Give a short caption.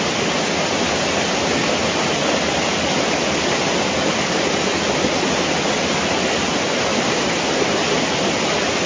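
Shallow forest stream running over rocks and gravel: a steady, even rush of water.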